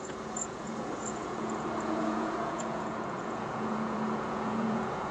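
Steady low drone of a kei van creeping across a car ferry's enclosed vehicle deck, engine running at low speed, with a low hum that fades in and out.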